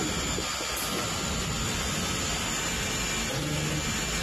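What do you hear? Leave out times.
Nesting CNC router's vertical drilling unit boring holes in a wood panel, over a steady machine hiss.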